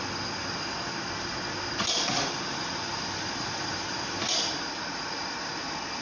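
Steady hum of machinery in a jeans-processing workshop, broken by sharp clacks: two close together about two seconds in, a louder one about four and a half seconds in and a faint one near the end.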